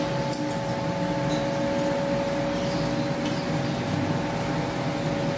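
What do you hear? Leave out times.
A steady machine hum holding a few even tones, with a few light clinks of spoons and forks against plates.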